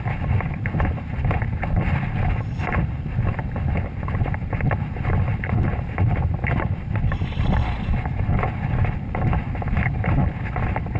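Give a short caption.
Wind rumbling on a body-worn camera's microphone, with frequent short rustles and knocks from footsteps through dry grass and a loaded rucksack's gear jostling as the wearer walks.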